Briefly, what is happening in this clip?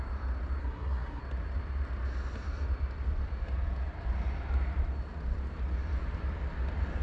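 Steady low wind rumble on a cyclist's action-camera microphone.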